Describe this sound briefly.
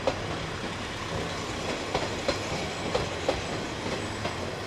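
KiHa 20 diesel railcar of the Mizushima Rinkai Railway running by, its wheels clicking over the rail joints in quick, uneven groups over the steady drone of its DMH17 diesel engine.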